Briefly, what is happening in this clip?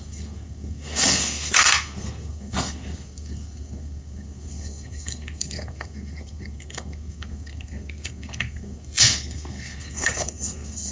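Sharp plastic clicks and taps from bulb sockets being twisted, removed and handled against the back of a plastic headlight housing, about half a dozen loud ones spread out with smaller ticks between, over a faint steady low hum.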